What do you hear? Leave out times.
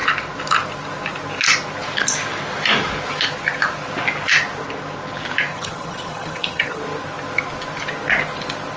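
Light, irregular clicks and taps of small plastic gears and a metal screwdriver tip working inside a clear plastic clockwork toy car gearbox as it is pushed back together.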